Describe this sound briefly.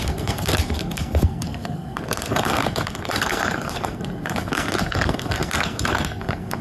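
Plastic packet of dried rice noodles crinkling in irregular bursts as hands open it and tip the noodles out.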